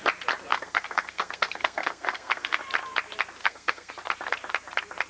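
A small group of people clapping their hands: a quick, irregular run of claps, several a second.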